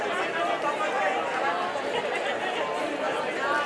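Crowd chatter: many people talking at once in a steady, unbroken hubbub.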